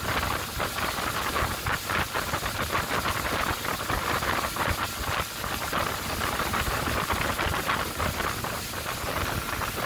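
Churning, spraying wake water behind a moving ski boat, with wind rushing over the microphone and the boat's engine running underneath.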